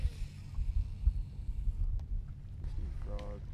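Baitcasting reel on a cast: a sharp click, then the spool whirring out and falling in pitch as it slows over about half a second. Wind rumbles on the microphone, and near the end there is a short voice-like sound.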